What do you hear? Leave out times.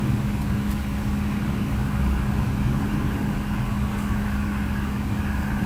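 Indoor room tone: a steady low hum over a low rumble.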